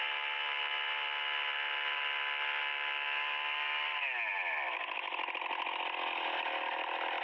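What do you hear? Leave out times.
STIHL 070 two-stroke chainsaw at full throttle, ripping lengthwise through a hardwood merbau log.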